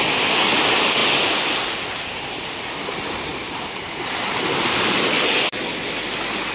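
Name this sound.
sea waves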